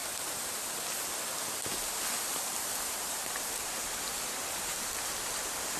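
Steady rushing of river water, with a few sharp clicks, one louder about two seconds in.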